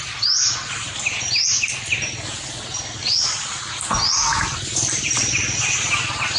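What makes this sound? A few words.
bird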